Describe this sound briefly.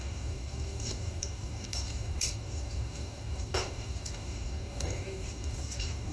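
Knitting needles clicking against each other as stitches are worked.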